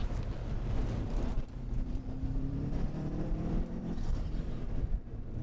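Car engine heard from inside the cabin, revving under acceleration over steady road and tyre rumble. Its pitch climbs for a couple of seconds and drops back about four seconds in.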